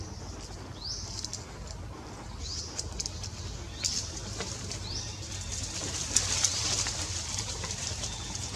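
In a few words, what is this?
bird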